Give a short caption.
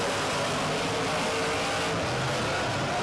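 Race car engines running hard on the track, recorded so loud it distorts, with tires skidding as a car spins out in a cloud of tire smoke.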